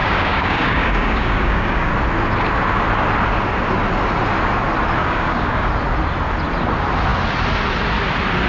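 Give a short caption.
A car driving on city streets: steady engine and road rumble.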